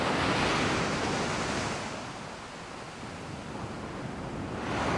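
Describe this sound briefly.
Small sea waves breaking and washing up a sandy beach.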